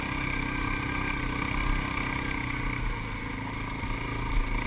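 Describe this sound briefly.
ATV engine running steadily as the quad rides over sand, with a few brief knocks from bumps along the way.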